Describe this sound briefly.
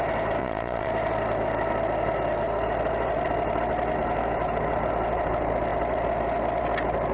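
Riding lawn tractor's engine running steadily as the tractor is driven slowly between headstones, a constant loud drone with no change in pitch.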